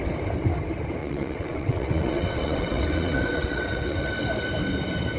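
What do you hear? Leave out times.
Southeastern Class 465 Networker electric multiple unit running past along the platform: a steady rumble of wheels on rails.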